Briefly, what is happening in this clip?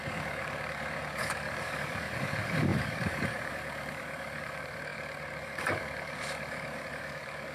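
Rice combine harvester's engine running steadily.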